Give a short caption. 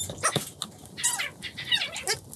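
Domestic animal calls.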